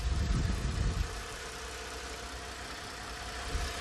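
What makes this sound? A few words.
car engine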